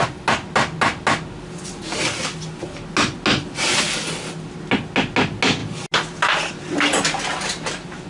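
Work at a window frame: runs of sharp clicks and knocks, about four a second, broken by several short hissing spurts, typical of a spray foam gun dispensing foam into the frame gap.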